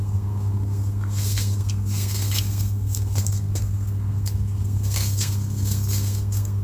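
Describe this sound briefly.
Chickens pecking and scratching.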